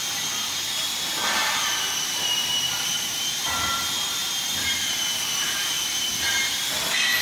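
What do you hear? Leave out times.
Heavy metal castings clanking and ringing as they are shifted by hand.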